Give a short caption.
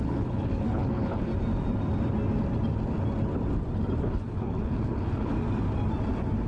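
Wind rumbling on the microphone, a steady low rumble. It starts just after a brief gap at the cut.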